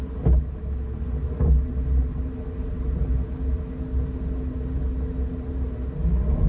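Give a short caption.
Chris-Craft Speedster motorboat's engine running at low speed, a steady low rumble.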